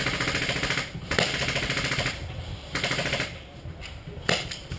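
Two sharp shots from a paintball pistol, about three seconds apart, with bursts of fast rattling fire between them.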